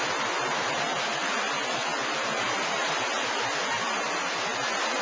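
Steady rushing and washing of water in a wave pool as waves roll across it.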